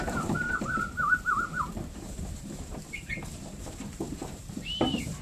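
Birds calling in a sheep barn: one wavering call lasting about a second and a half, then a brief chirp and two short high calls near the end, over the faint shuffling of the crowded flock.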